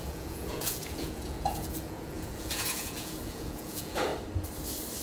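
Pizza dough being tossed and spun by hand: a few soft slaps and swishes as the dough is flung and caught on gloved hands, over a low background hum.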